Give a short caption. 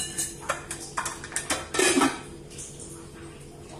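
Metal kitchenware being handled: a run of clinks and scrapes from an aluminium pot.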